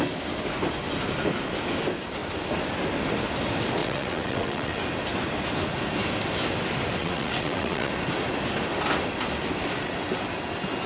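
Freight train tank cars rolling past close by: a steady rumble of steel wheels on rail, with clicks as the wheels pass over rail joints.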